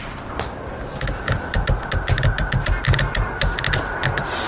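A fast run of light, sharp clicks, about six a second, with soft low thumps under them. It starts about a second in and fades near the end.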